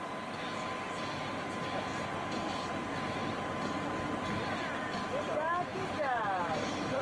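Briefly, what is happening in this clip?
Outdoor crowd sound at a race finish: scattered voices calling out now and then over steady background noise. A thin, steady high-pitched tone runs throughout.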